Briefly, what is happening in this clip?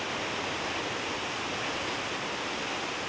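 Waterfall pouring into a rock pool: a steady, loud rush of falling water.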